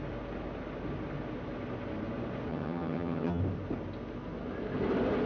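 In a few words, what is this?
car engine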